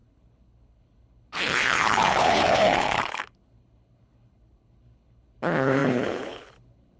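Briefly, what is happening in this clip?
A string of eight separate fart sounds with short pauses between them, varying in pitch and length.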